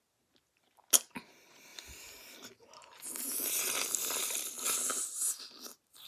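Mouth and breath noises close to the microphone as a Sweet Tarts candy is held at the lips: two sharp clicks a little over a second in, then a few seconds of breathy hissing that swells and stops suddenly near the end.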